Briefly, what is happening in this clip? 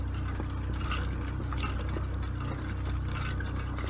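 Small sailboat's outboard motor running at a steady low speed, with a light, rapid rattle over the engine note.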